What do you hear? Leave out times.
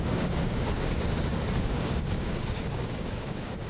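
Steady roar of Niagara Falls' water crashing into the gorge, mixed with wind on the microphone.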